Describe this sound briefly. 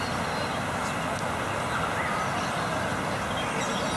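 Outdoor ambience.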